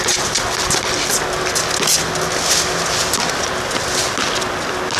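A series of irregular sharp knocks and taps: several close together at first, then about one a second.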